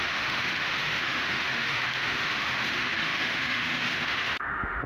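HO-scale model cement wagons rolling past on the track, with a steady hiss of their wheels on the rails. The sound cuts off abruptly near the end, followed by a single knock.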